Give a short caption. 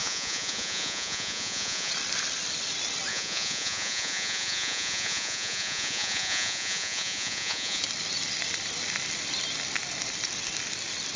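Beef chunks sizzling on a grill: a steady hiss with small crackles.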